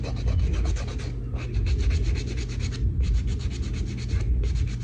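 A nail file rubbing quickly back and forth across a fingernail in short runs of rapid strokes with brief pauses: the natural nail being roughed up so a press-on nail will stick.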